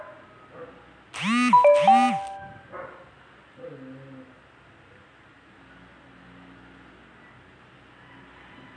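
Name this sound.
dog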